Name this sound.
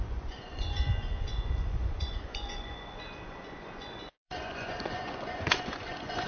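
wind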